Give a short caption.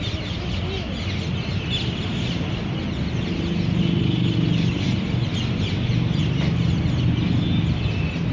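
A large flock of rose-ringed parakeets calling as it flies over: a dense, continuous chatter of many overlapping shrill calls, over a low steady background rumble.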